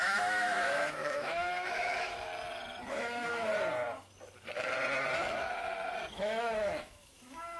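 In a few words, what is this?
sheep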